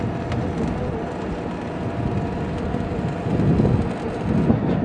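Truck-mounted borewell drilling rig's engine running steadily, a dense low mechanical noise with a faint steady hum.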